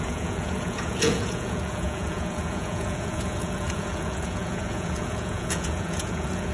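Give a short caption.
Pork and wood ear mushrooms frying in a pan over a steady low hum, stirred with a wooden spatula, with a few sharp clicks of the spatula against the pan.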